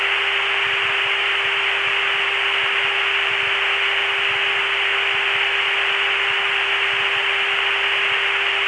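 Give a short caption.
Steady radio static hiss with a constant hum tone underneath, unchanging throughout: an open radio channel with no transmission.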